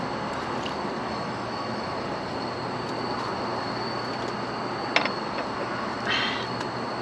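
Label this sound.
ambience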